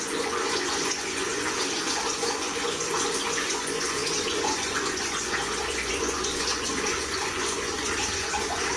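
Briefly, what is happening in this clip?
Bathroom basin tap running steadily, a thin stream of water splashing into a ceramic washbasin and down the open drain.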